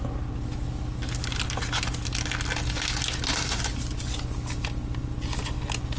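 Foil trading-card pack being torn open and its wrapper crinkled, a dense crackling about one and a half seconds in with a couple of sharper tears, then light scattered rustles as the cards are handled. A steady low hum sits underneath.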